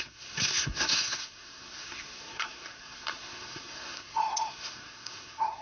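An eagle trap fired by radio control being sprung: a sharp snap about half a second in, followed by a brief rushing noise and then a few scattered sharp clicks. Near the end come two short whistled bird calls, each dipping slightly in pitch at its end.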